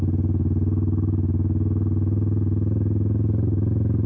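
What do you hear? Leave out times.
Kawasaki Ninja 650's parallel-twin engine running at steady low revs while the bike is ridden.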